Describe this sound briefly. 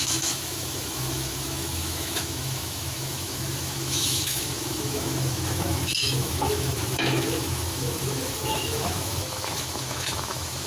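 Thin egg-and-tomato broth bubbling and sizzling in a metal wok, over a steady low hum. A few light knocks and clinks are scattered through it.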